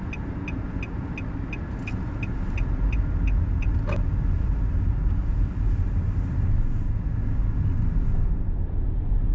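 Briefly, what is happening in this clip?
A car driving on an expressway: a steady low rumble of engine and tyres on the road.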